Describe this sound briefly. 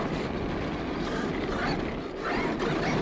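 Electric drivetrain of a Traxxas E-Revo 2 RC monster truck, heard from a camera mounted on it: the motor and gears whine, rising in pitch with each burst of throttle as it speeds up, over a dense rattle of the chassis and tyres running on cobblestones.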